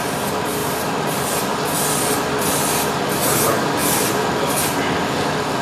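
Aerosol spray-paint can hissing in a series of short bursts, about a dozen, spraying paint onto a car fender.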